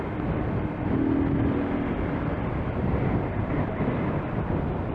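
Small motorcycle riding along a street: engine running under a steady rush of wind on the helmet microphone, with a brief steady tone about a second in.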